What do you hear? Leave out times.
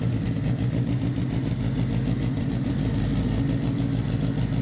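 Turbocharged Subaru Impreza STI flat-four engine running at a steady, unchanging speed, without revving.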